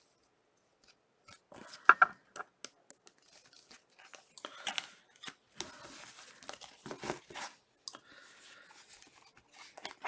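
Trading cards in clear plastic holders being handled and shuffled together: irregular rustling and light plastic clicks, starting about one and a half seconds in.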